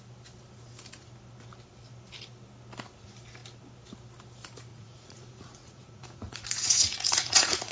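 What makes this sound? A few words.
card pack wrapper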